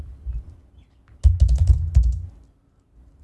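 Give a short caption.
Typing on a computer keyboard.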